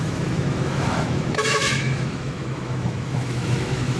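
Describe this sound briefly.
Truck engine and road noise, heard from inside the cab while driving.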